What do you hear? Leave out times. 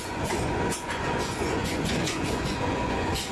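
Wire-processing machines running on a factory floor: a steady mechanical din full of rapid, irregular metallic clicks and clanks, with a faint steady whine underneath.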